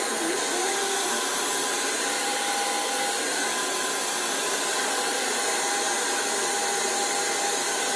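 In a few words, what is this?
hair dryer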